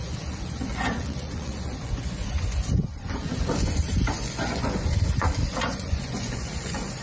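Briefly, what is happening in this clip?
Beef short ribs sizzling on a gas grill's grate, with metal tongs clicking and scraping several times as the pieces are turned.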